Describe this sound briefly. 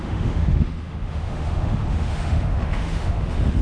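A boat's motor running underway across choppy water, with wind buffeting the microphone.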